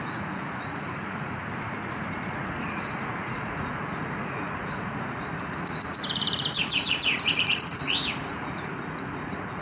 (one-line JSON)
{"title": "OHRBERG PARK, Hameln - Bird Sounds (Sound Recording Of Birds In The Park)", "date": "2021-04-20 12:07:00", "description": "Nice sunny and warm afternoon in the Ohrberg Park and birds were very happy and their voices show that! Mostly in the park are \"Common Chaffinch & Willow Warbler\" birds.\nTascam DR100-MKIII Handheld Recorder\nMikroUSI Omni directional Stereo Matched Microphones", "latitude": "52.07", "longitude": "9.35", "altitude": "103", "timezone": "Europe/Berlin"}